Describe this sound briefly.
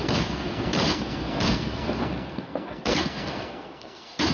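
A firework barrage going off in quick succession.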